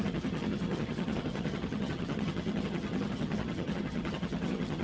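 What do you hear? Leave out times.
Steam locomotive L.150 (GWR 5521) banking a goods train, its exhaust beating rapidly and steadily as it works hard, heard close up.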